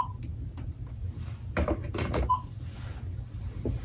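Cordless phone handset giving two short beeps about two seconds apart, with a few sharp clicks and knocks between them as the handset is set down into its charging base.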